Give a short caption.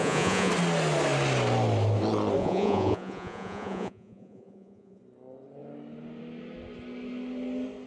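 Hillclimb race cars at full throttle, one after another, with abrupt cuts between short clips.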